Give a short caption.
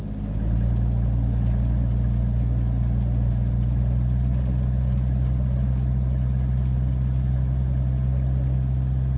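Inline-six engine of a 1982 Ford F150 droning steadily at an even cruising speed, heard from inside the cab.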